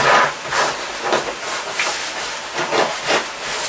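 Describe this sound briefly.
Hands pressing and smoothing self-adhesive kraft paper tape onto the edge of a cardboard cabinet: irregular rubbing and paper rustling.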